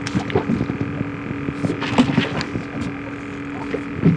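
Muffled underwater sound through a GoPro in its waterproof case: a steady low hum with scattered clicks and knocks, a brief cluster of louder knocks about two seconds in.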